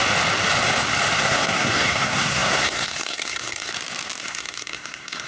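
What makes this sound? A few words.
firework fountain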